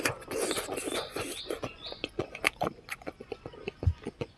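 Close-up wet chewing and lip-smacking of a mouthful of fried pig's feet and rice, a quick irregular run of small smacks and clicks.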